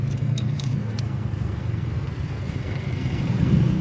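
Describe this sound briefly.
Steady low rumble of a vehicle engine running nearby.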